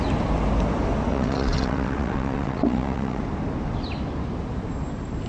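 Steady low outdoor rumble with a few faint high chirps, broken about two and a half seconds in by one brief, low-pitched call.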